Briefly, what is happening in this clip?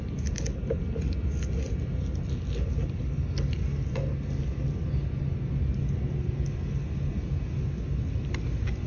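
Steady low outdoor rumble like road traffic.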